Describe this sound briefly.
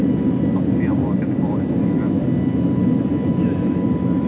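Airbus A321neo's engines and rushing air, heard inside the passenger cabin during the climb after takeoff: a steady low rumble with a thin steady whine above it.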